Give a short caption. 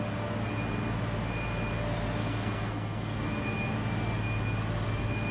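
Travel lift (mobile boat hoist) running steadily as it carries a yacht, a loud low engine hum, with its warning beeper sounding a high beep that repeats over and over.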